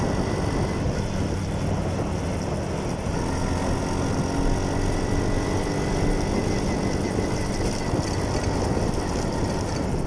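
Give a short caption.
Rusi Mojo 110 mini bike's small engine running on the road, its pitch rising and falling with the throttle over a steady rush of wind noise.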